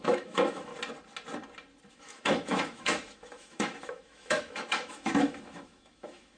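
Black plastic air filter housing of a VW Golf VR6 being worked loose and lifted in the engine bay: a series of irregular plastic knocks, clunks and scrapes, dying away about five and a half seconds in.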